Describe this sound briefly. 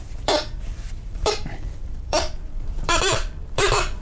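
A brass radiator-valve union nut being forced with large pipe wrenches at maximum effort.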